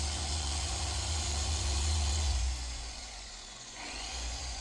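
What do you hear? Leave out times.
Electric orbital polisher running with a foam pad on car paint: a steady motor hum whose pitch dips and recovers a few times.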